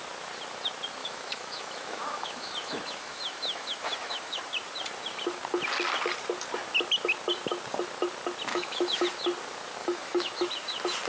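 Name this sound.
birds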